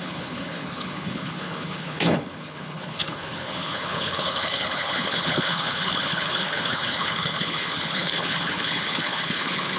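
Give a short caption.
Ford 7.3 Powerstroke V8 turbo diesel idling steadily.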